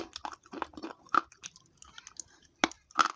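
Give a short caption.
Brittle slate pencil pieces crunching close to the microphone: a quick, irregular run of sharp, dry crunches and cracks.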